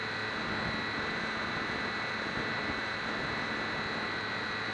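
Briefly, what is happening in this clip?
HobbyZone Champ micro RC plane's small electric motor and propeller, recorded from on board in flight: a steady, unchanging whine over a constant rush of air.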